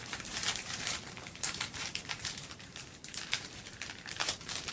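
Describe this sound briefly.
Crinkly wrapping being picked at and pulled open by hand to unwrap a bath bomb: a run of fine crackles.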